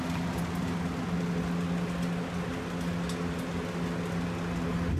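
Steady electric hum of a box fan running, over a soft hiss. A single thump about five seconds in is the loudest sound.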